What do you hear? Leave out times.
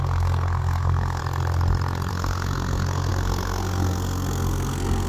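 Powertrac Euro 50 tractor's diesel engine running steadily under load while pulling a 16-disc harrow through ploughed soil, growing louder as the tractor comes closer.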